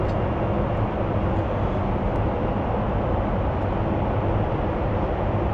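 Steady cabin noise of a Boeing 747-8 airliner in cruise flight: an even rush of air with a low hum beneath it.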